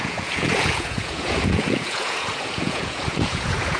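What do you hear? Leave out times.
Small waves washing on a sandy shore, swelling now and then, with wind buffeting the microphone in low irregular thumps.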